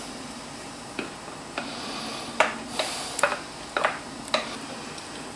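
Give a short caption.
Scattered light clicks and knocks of a plastic scraper against a bowl and a metal cake tin as cake topping is scraped out onto the batter, over faint room noise.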